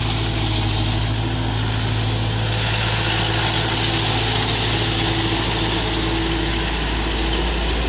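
Small CAT crawler excavator's diesel engine running steadily. A higher hiss joins about two seconds in as the loaded bucket is lifted and the machine swings.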